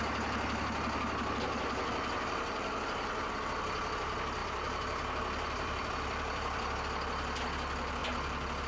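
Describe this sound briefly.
Flatbed tow truck's diesel engine idling steadily.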